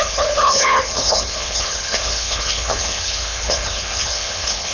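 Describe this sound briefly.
Onions, tomatoes and chillies sizzling in a kadai while a metal spatula stirs them, scraping and clicking against the pan.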